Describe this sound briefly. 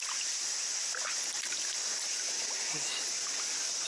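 Shallow water sloshing and dripping, with a few small splashes, as a hand releases a black bass into the water at the shore. A steady high insect hiss runs underneath.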